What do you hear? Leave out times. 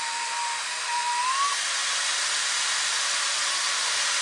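Electric drill boring holes through a plastic truck fender flare, running continuously.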